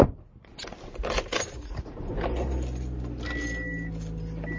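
A car door shuts with a single knock, then a bunch of keys jangles as the key goes into the ignition of a Toyota. The engine starts and idles with a steady low hum while a warning chime beeps three times.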